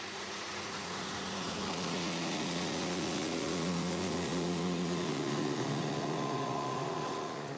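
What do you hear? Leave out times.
Outboard motor of a Sibir 460 motorboat running at speed as the boat passes close by, with the hiss of its hull spray.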